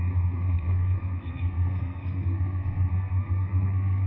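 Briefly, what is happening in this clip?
Toyota Vitz RS race car's engine heard from inside the cabin under hard driving on track, its pitch rising and falling with the throttle, over constant road and wind noise.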